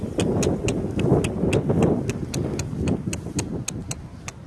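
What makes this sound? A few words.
grazing animal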